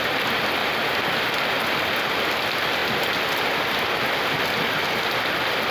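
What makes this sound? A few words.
rain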